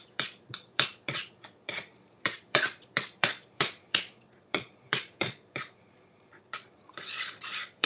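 Spoon knocking against a bowl while stirring cranberry sauce with triple sec, quick clinks about three a second, giving way to a softer scraping near the end.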